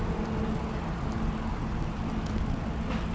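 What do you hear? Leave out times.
Cycling ambience on a Brompton folding bicycle: a steady low rumble.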